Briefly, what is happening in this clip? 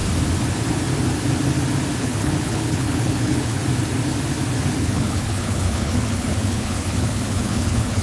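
Steady cabin drone of an E-3 Sentry in flight: engine and airflow noise, heaviest at the low end, with a faint hiss above.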